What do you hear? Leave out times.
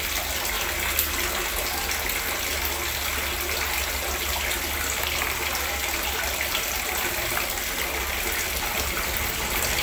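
Liquid melon jelly with grated melon pouring from a plastic measuring jug into a plastic ice-cream-stick mould, a steady splashing of liquid as the cavities fill.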